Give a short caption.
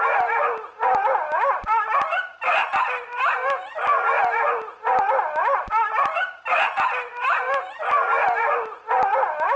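Dog barking loudly and continuously in rapid runs of barks.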